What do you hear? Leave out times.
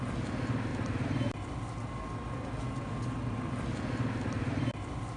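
Steady low mechanical hum of a running engine or motor.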